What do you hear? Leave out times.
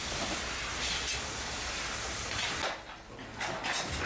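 Water from a fire hose hissing as it sprays onto burnt, smouldering debris.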